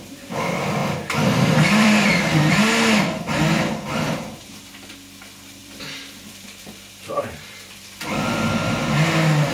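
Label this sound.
blender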